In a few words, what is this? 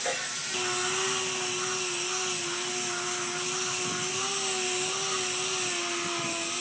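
power tool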